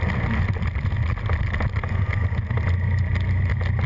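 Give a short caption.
Suzuki SV650's V-twin engine at race pace with wind rushing past the onboard microphone.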